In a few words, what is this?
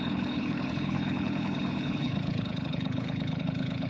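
moped engine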